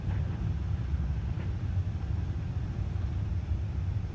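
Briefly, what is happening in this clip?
Boeing 747-400's Rolls-Royce RB211 engines at takeoff power with the rumble of the takeoff roll, heard inside the cabin.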